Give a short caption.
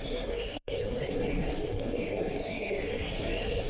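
Small songbirds chirping and trilling.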